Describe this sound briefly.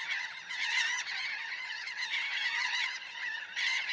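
A large flock of laughing gulls calling at close range, many overlapping calls in a dense, unbroken chorus.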